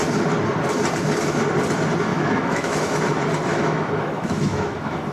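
Television sound of a large bonfire, heard through the TV's speaker: a steady, dense noise with clusters of crackles and pops.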